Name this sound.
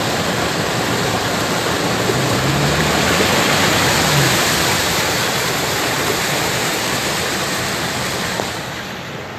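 floodwater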